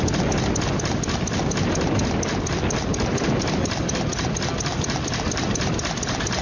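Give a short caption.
Sendling single-cylinder stationary engine running steadily, its open valve gear clattering in a fast, even run of clicks.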